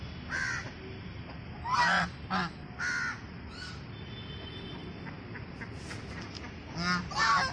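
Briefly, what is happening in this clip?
White domestic geese honking: a string of short honks in loose bursts.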